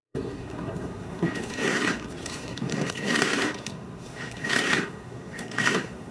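Rotary dial of an old desk telephone being turned and whirring back, four or five dialled digits in a row about a second apart.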